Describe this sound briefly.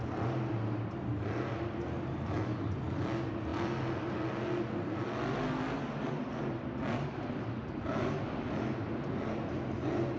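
Monster truck engines running loud and revving repeatedly, a continuous heavy engine sound with many short sharp bursts on top.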